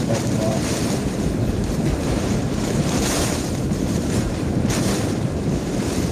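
Hurricane-force wind and driving rain beating on a stopped car, heard from inside the cabin as a loud, steady rush. Gusts surge about three and four and a half seconds in, and the noise eases slightly near the end.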